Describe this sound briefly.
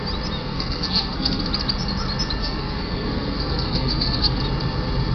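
Small songbirds chirping in quick, high trilled bursts.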